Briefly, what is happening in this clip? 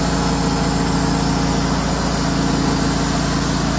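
Wood-Mizer LT15 band sawmill's engine running steadily as its band blade cuts lengthwise through a pine log.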